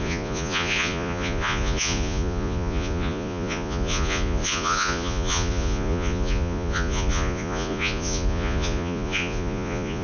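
Close-up eating of boiled crab legs: chewing and biting the meat, with irregular sharp clicks and cracks as the shells are snapped and picked apart by hand.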